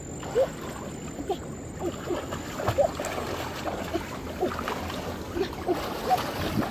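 Hands sloshing and splashing through shallow muddy water, a run of irregular small splashes and plops while groping through the mud by hand. It cuts off suddenly near the end.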